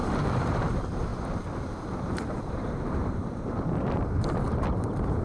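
Wind buffeting the microphone: a loud, rough rumbling rush throughout, with a few short clicks over it.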